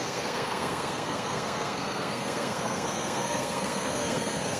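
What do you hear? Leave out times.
Hand-held LPG gas torch (spray burner gun) burning steadily, a continuous rush of burning gas that starts abruptly and holds an even level.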